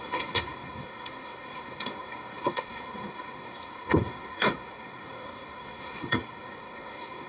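Bench vise pressing a brass bearing home into an aluminium column: a scattering of short, sharp clicks and knocks. The loudest are a pair a little past the middle.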